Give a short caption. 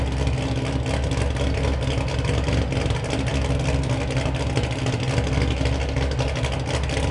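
Katech-built 700 hp 427 LT V8 in a Corvette Grand Sport idling steadily through ARH mid-length headers and a quad-tip exhaust.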